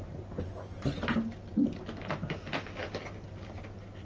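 A man gulping water from a plastic bottle: a few faint swallows and small clicks spread over the first three seconds, quieter near the end.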